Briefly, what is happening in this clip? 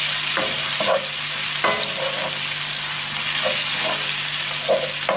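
Diced onions sizzling in hot oil in a nonstick frying pan, sautéing in the fat left from browning beef. A wooden spoon scrapes and knocks against the pan in short, irregular strokes as the onions are stirred.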